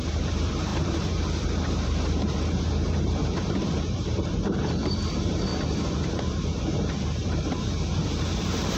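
A vehicle driving through a flooded street: its engine hums steadily under a constant wash of noise from water churned by the wheels, with wind on the microphone.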